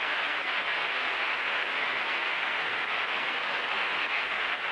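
Aircraft VHF radio static in the headset: a loud, steady hiss, clipped to a narrow radio band, from an open transmission on which no voice has come through yet.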